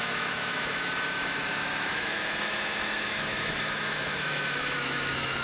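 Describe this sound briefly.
Honda VFR800 sport-touring motorcycle's V4 engine running under way, its pitch slowly rising and falling with the revs, over a steady rush of wind noise.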